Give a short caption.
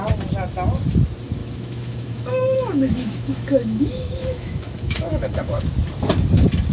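Tissue paper and packaging rustling and crinkling with scattered sharp clicks as items are unwrapped by hand. A woman's wordless exclamations rise and fall in pitch several times, over a steady low hum.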